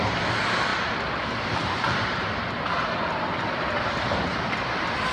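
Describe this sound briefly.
Ice hockey play in a rink.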